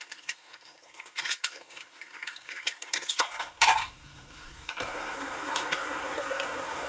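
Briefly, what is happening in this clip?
Small metal toy-car parts clicking and clinking as they are handled and fitted together during reassembly.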